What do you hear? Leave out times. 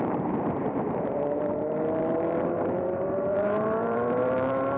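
Motorcycle engine running at highway speed with wind rushing past.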